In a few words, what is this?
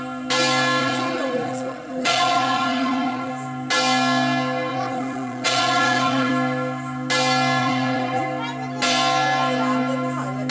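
church bell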